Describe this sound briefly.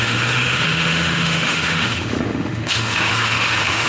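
Water squirted from a plastic squeeze bottle into a small plastic water dish.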